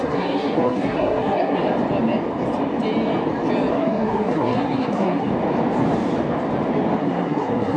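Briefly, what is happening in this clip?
Steady, loud running noise heard inside an RER A MI84 electric train: wheels and running gear rumbling on the track, with small clicks and rattles from the car throughout.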